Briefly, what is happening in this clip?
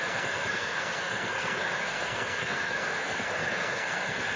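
An EP1M electric locomotive and its passenger coaches passing close by at speed.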